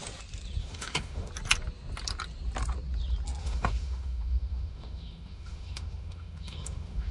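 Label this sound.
socket wrench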